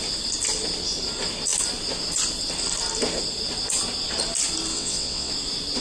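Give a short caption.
Crickets trilling steadily and high-pitched in the background, with scattered sharp clinks of a metal spoon against ceramic bowls while eating.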